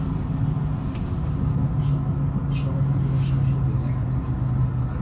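Inside the passenger cabin of a regional train running along the line: a steady low drive hum over rumbling wheel and rail noise, the hum dropping slightly in pitch about halfway through.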